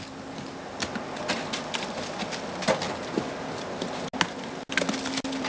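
Ice tools and crampons striking the ice of a frozen waterfall: irregular sharp taps and knocks, several in a few seconds.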